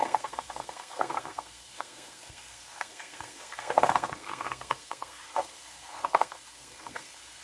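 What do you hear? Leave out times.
Thick photo-book pages being turned by hand: a series of short paper rustles and slides.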